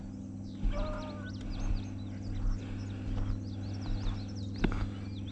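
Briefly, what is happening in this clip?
Beagle baying in the distance.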